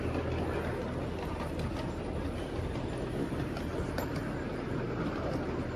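Steady running rumble of a small park train, heard from aboard, with a few light clicks along the way.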